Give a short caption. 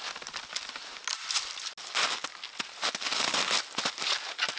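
Footsteps crunching through crusted snow, with dry twigs and branches cracking underfoot, at an unhurried walking pace.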